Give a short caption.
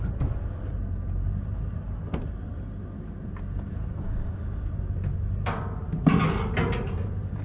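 Scrap metal clattering as it is handled and loaded.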